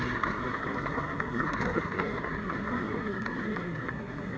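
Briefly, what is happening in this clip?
Yamaha RXZ's two-stroke single-cylinder engine running while the motorcycle is ridden. The engine note holds steady.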